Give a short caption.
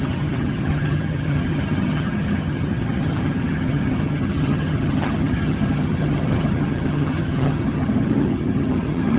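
Intercity passenger train running at speed, heard from its tail end: a loud, steady rumble of wheels on rails.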